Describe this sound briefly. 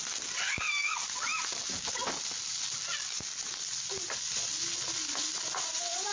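Fried rice with diced carrot sizzling in a nonstick frying pan while a spatula stirs and taps against the pan. Faint pitched calls sound in the background now and then.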